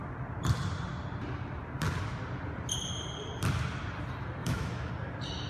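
Basketball bouncing on a hardwood gym floor, four separate hits with uneven gaps, with rubber sneakers squeaking on the court in the middle and again near the end.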